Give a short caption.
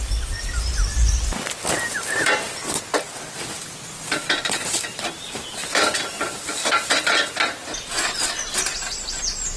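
Birds chirping outdoors.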